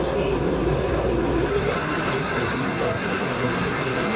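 A steady machine hum, replaced about two seconds in by the steady noise of jet aircraft running on a flightline, with a thin steady whine.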